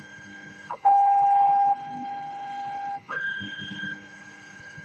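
3D printer's NEMA 17 stepper motors whining at steady pitches as they home and move the print head before auto bed-leveling. A higher whine runs until about a second in. A louder, lower whine follows for about two seconds, and then the higher whine returns. Each one starts and stops with a short slide in pitch as the motors speed up and slow down.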